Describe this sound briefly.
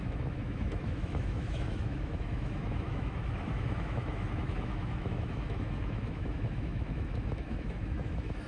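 Diesel engine of a freshly overhauled Mercedes-Benz 1417 truck running while driving, heard from inside the cab.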